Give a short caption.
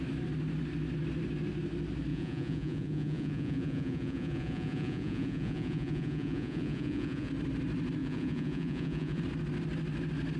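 A 400 cc motorcycle engine running steadily at idle, a low, even drone that holds the same pitch throughout.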